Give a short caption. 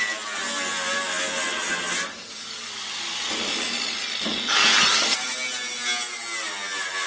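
A few light handling knocks.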